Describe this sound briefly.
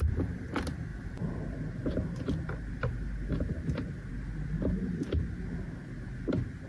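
Scattered small plastic clicks of a car's power side-mirror control knob being turned and pressed on the door panel, over a faint steady whine.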